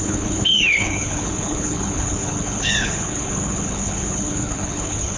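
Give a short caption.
A hawk screaming.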